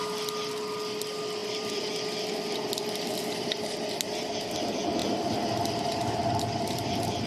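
Dark ambient noise from a metal record's intro: a steady hissing drone with scattered clicks and crackles. A low rumble and a faint held tone swell about halfway through.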